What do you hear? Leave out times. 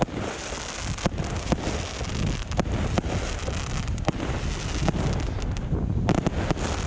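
Aerial fireworks display going off.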